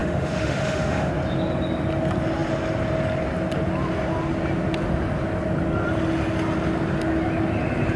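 Distant motorboat engines droning steadily across open water, over a low rumble of wind.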